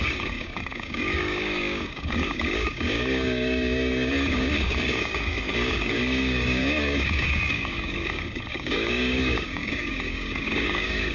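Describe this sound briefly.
KTM 300 two-stroke enduro motorcycle riding trail, the engine revving up and falling back over and over as the throttle is worked, about a dozen rising pitch sweeps in all.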